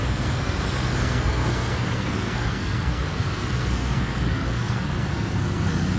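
Steady traffic noise from a busy multi-lane city road: cars, vans and motorcycles running past in a continuous rumble.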